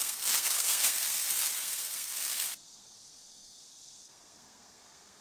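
Dough frying in a deep fryer of hot oil: a loud, crackly sizzle that cuts off abruptly about three seconds in, leaving a faint steady hiss.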